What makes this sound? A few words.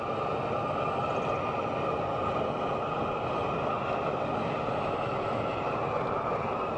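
propane torch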